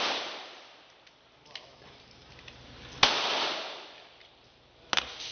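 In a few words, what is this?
gunshot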